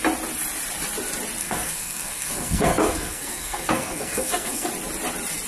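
Egg dosa sizzling on a hot pan while a flat spatula scrapes under it to lift it off, in about six short scraping strokes; the loudest two come close together about two and a half seconds in.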